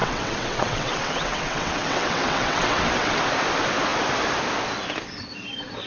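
Steady rushing outdoor noise, even and unbroken, that cuts off suddenly about five seconds in. After that it is quieter, with small birds chirping.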